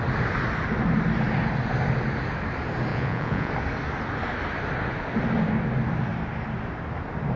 berlin, baumschulenweg: neben autobahnbrücke - borderline: berlin wall trail, close to highway bridge
traffic noise close to the bridge
borderline: september 24, 2011
Berlin, Germany, 24 September 2011, 13:35